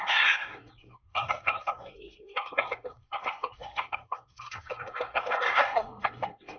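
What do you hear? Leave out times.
Roosters from a pelung–bangkok–ketawa cross flock crowing.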